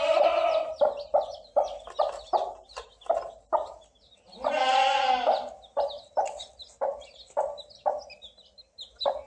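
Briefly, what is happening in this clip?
A naked-neck mother hen brooding her newly hatched chicks, clucking in quick runs of short clucks broken by several longer drawn-out calls. Chicks peep faintly among the clucks.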